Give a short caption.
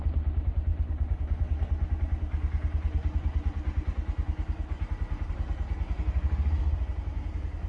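Motorcycle engine running steadily as the bike is ridden along the road, a deep pulsing rumble.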